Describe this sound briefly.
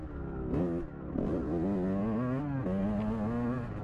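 Honda dirt bike engine riding a trail, its pitch climbing and falling over and over as the throttle is worked and the gears change.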